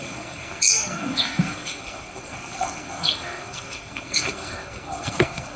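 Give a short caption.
Birds chirping in short scattered calls.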